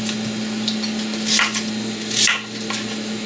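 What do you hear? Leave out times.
A ceramic knife cutting peeled chayote on a plastic cutting board.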